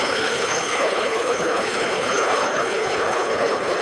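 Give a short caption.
Westinghouse-Amrail R68 subway car running at speed through the tunnel, heard from inside the car: a steady loud rumble of wheels on rail.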